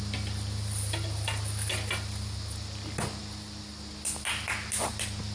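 One sharp, loud knock as a thrown spear (a SOG Spirit knife screwed onto a wooden stick) sticks into a wooden target board, about three seconds in. A few lighter clicks follow about a second later, over a steady low hum.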